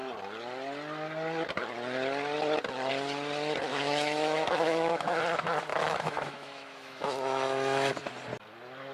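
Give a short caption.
Dacia Duster No Limit race car's engine revving hard through the gears, its pitch climbing and dropping back at each shift, again and again.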